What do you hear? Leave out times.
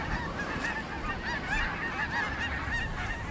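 A large flock of snow geese calling as it circles overhead: a dense, continuous chorus of many short, overlapping honks.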